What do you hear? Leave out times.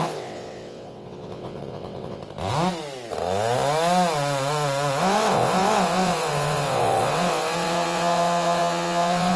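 Stihl MS500i fuel-injected two-stroke chainsaw cutting through ash logs.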